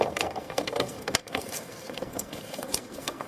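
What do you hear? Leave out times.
Hands working a rubber headlight dust cover onto the back of a motorcycle headlight housing.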